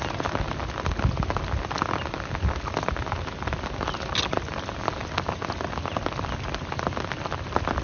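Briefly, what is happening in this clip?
Steady rain falling on a flooded, muddy rice field, a dense patter of small drops with an occasional sharper tick.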